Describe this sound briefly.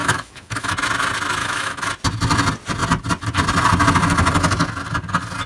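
A drill press runs briefly, drilling through a wooden dowel.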